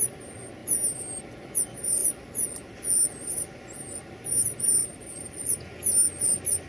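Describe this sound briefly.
Northern cardinal nestlings begging.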